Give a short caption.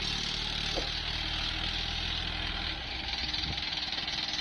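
Diesel engines of Mahindra farm tractors and a CAT 320D3 excavator running steadily at a soil-loading site.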